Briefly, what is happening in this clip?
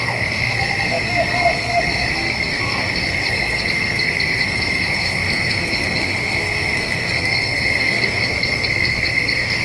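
Outdoor nature ambience: a steady chorus of insects trilling.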